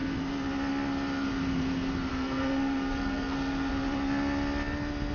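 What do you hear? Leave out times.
BMW S1000RR superbike's inline-four engine heard onboard at racing speed, with wind rush.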